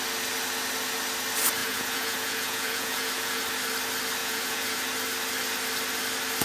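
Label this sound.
soldering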